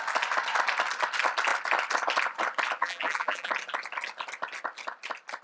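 Crowd applauding: a dense wash of clapping that thins out into scattered separate claps and fades near the end.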